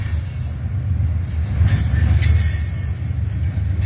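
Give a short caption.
Freight train covered hopper cars rolling past: a steady low rumble of steel wheels on the rails, with a high hiss that swells and fades several times.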